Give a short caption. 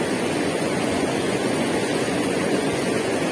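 Fast river rapids rushing over and around boulders: a steady, loud wash of water noise with no letup.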